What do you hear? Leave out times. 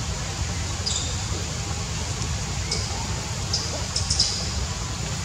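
Baby monkeys squeaking: short, very high-pitched squeaks several times.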